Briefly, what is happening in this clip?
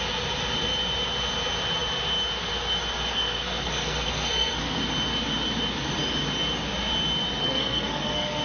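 MultiCam 3000 Series CNC router cutting sheet wood: a steady high spindle whine over the continuous rush of the cutting and the dust-extraction hose.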